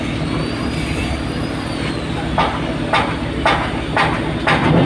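An engine running steadily with a low drone. About halfway through, sharp knocks join it at an even pace of about two a second.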